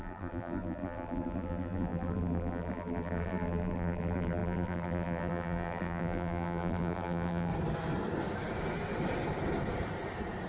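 Steady low rumble aboard a Searoad car ferry underway, growing a little louder midway and easing near the end.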